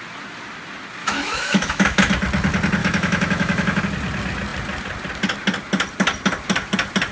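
Yanmar-built 1982 compact diesel tractor engine being started warm: the starter turns it over briefly about a second in, it catches almost at once and runs fast, then drops back to a lower, evenly knocking diesel idle as the hand throttle is pulled back about four seconds in.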